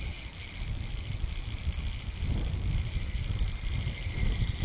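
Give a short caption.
Wind buffeting the microphone, an uneven low rumble that rises and falls in gusts.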